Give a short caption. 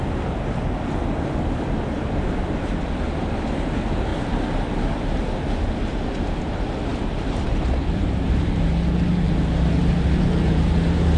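Wind rushing over the microphone together with traffic and the hiss of wet road, heard from a bicycle riding through city streets in the rain.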